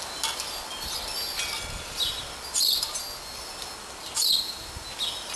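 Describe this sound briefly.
Wind chimes tinkling.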